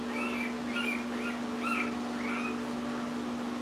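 Newborn American Bulldog puppies squeaking and whimpering: several short high squeaks, about one every half second, in the first couple of seconds, over a steady low hum.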